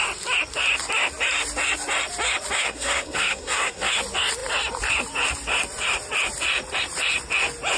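Rhythmic calling of a night animal: an even train of short chirps, about three to four a second, over a steady high hiss.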